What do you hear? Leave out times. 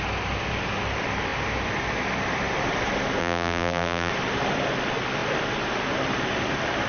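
Steady background room noise with faint, indistinct voices.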